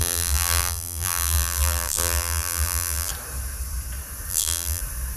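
Brief faint hiss of compressed air let off from the airline fitting on an oil pressure sensor, dropping it to zero pressure. It is followed by two sharp clicks about two and a half seconds apart.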